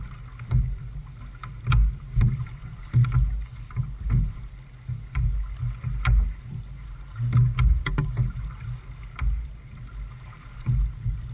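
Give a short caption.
Wind buffeting the microphone in uneven low gusts aboard a J/24 sailboat under sail, with scattered sharp knocks and water slaps against the hull as it sails through chop.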